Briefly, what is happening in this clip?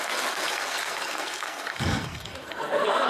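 Studio audience applauding.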